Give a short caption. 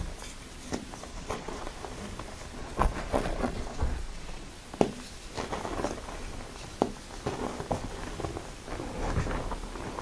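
A dusty grey block crushed and crumbled between the hands, with irregular close crackles and soft crunches. Fingers press and pat into a bed of dry powder, giving a few heavier soft thuds.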